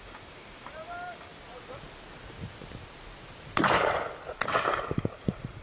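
Shotgun fired twice in quick succession, two loud cracks under a second apart, each trailing off into echo. Several fainter pops and clicks follow.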